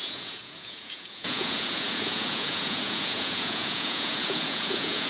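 Steady outdoor din of cicadas shrilling over a rushing river. It comes in abruptly about one and a half seconds in; before that it is quieter, with a few light crackles.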